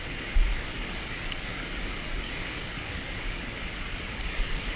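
Steady rushing of a whitewater river rapid. A dull thump about half a second in, and a couple of smaller ones near the end.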